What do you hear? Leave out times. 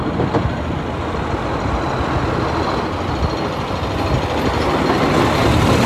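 City street traffic.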